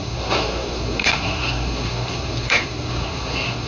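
Finger snaps, sharp single clicks about a second and a half apart over faint room tone.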